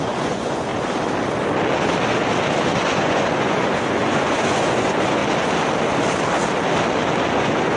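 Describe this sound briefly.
Wind buffeting the microphone of a camera moving downhill at speed, mixed with the steady hiss and scrape of a snowboard sliding and carving over snow, swelling and easing through the turns.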